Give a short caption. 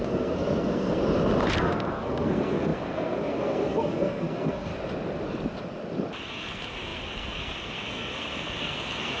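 Whitewater rapids rushing and churning around a kayak on a river running high, with wind buffeting the microphone. Kayak paddle strokes splash into the water.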